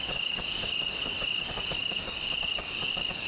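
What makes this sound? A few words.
cricket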